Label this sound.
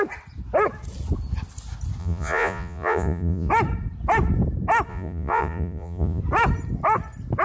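dog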